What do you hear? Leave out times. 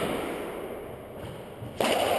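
Racquetball being played in an enclosed court: sharp hits of the ball off racquets, walls and the hardwood floor, repeated irregularly, each ringing with the court's echo.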